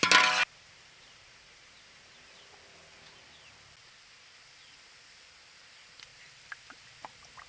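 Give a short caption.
Garlic and meat sizzling in hot oil in a wok.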